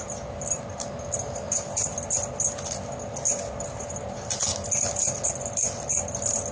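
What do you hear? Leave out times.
Plastic craft wire strands clicking, ticking and rubbing against one another as they are handled and pulled into cross knots: light irregular clicks, some clusters busier than others.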